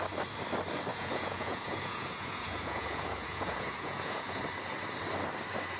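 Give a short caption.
Jet engine of a T-45 Goshawk trainer running on deck.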